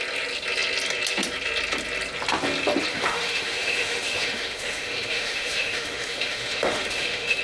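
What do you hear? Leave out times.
Old gear oil pouring in a steady stream from the transfer case drain hole into a metal basin, with a few sharp clicks.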